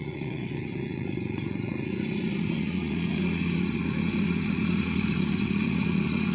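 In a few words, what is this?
dirt bike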